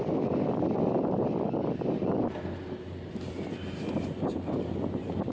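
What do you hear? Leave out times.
Montaz Mautino basket lift running.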